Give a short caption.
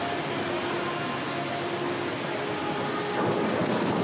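A diver entering the pool feet first from a springboard.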